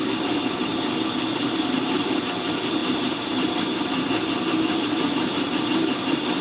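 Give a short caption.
Tormek T-4 wet grinder running, with a knife held in a KJ-45 jig being ground against its turning wheel: a steady rasping grind over the machine's hum as the edge is worked down until a burr forms.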